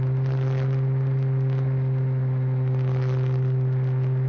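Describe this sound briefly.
Steady drone of a radio-controlled airplane's motor and propeller in level cruise, picked up by a camera mounted on the airframe.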